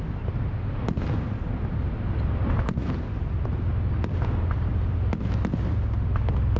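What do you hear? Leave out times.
Fireworks display.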